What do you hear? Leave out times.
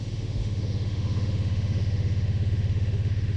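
Yanmar tractor's diesel engine running with a steady, even throb.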